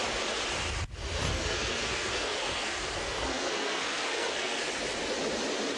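Blue-and-beige Deutsche Bundesbahn passenger coaches rushing past close by at speed: a loud, steady rush of wheels on rail and displaced air, with wind buffeting the microphone. The noise dips briefly about half a second in.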